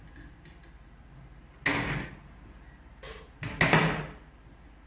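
Hand tools and small plastic mounting parts being handled on a tabletop: a short clattering scrape about two seconds in, a faint one, then a louder pair close together near four seconds, over a low steady hum.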